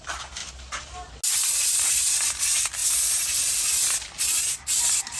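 Aerosol spray can hissing as it sprays onto a steel knife blade. It starts suddenly about a second in and runs in long bursts with a few brief breaks.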